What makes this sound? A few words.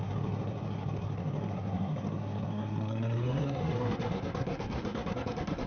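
car engine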